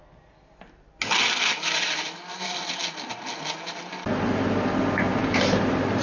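After a second of near silence, a blender chops tomatoes and pineapple with a crackly rattling. About four seconds in this gives way to a pot of water bubbling at a rolling boil, over a steady low hum.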